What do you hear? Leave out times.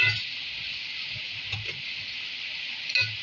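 Balushahi deep-frying in hot ghee: a steady sizzle, broken by sharp clicks and soft knocks from a wire skimmer stirring them gently in the aluminium karahi.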